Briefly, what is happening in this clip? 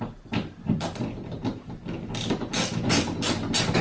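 Ratcheting hand screwdriver clicking as a screw is driven into a wall anchor by hand.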